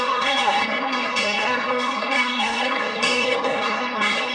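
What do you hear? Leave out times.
Church bells ringing together, several bells swinging and striking in an overlapping, irregular rhythm, each stroke ringing on into the next.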